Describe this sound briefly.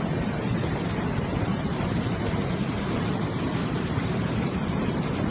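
Swollen, muddy floodwater rushing over a waterfall ledge and down the torrent: a loud, steady rush of water noise that does not change.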